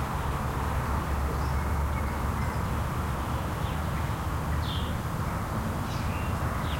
Southdowns estate ambiance
Ambiance from Southdowns estate: Calls of birds, hadada in the distance, peacock leaves rustling in wind, dogs. Recorded with a zoom H6 recorder/ microphone on stereo. Recorded in South Africa Centurion Southdowns estate. This was recorded for my college sound assignment. Many of my sounds involve nature.